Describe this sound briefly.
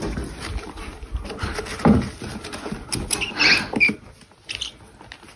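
Budgerigar chicks shuffling and scratching their feet on a plastic tray, with soft patter and a couple of sharper ticks.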